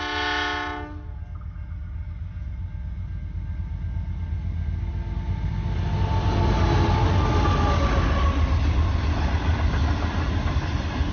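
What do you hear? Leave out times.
A diesel freight train's horn sounds two chord blasts as it approaches.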